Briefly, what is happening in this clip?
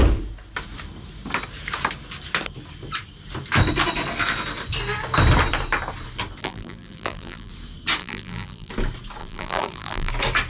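A scattered run of knocks, thumps and rustles from people moving about in a small room.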